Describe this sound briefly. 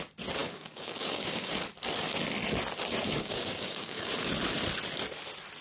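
Crinkling and tearing of a clear plastic garment bag as it is opened and a shirt is pulled out, an irregular run of crackles and rustles with sharp snaps.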